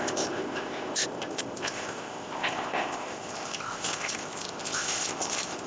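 Footsteps on wet shingle and mud of a river foreshore: scattered sharp clicks of stones underfoot over a steady background hiss.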